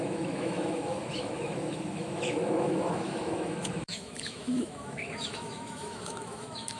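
Outdoor ambience with small birds chirping in short calls and sweeps. A steady rushing background noise fills the first half and drops away abruptly about three and a half seconds in, leaving the chirps clearer.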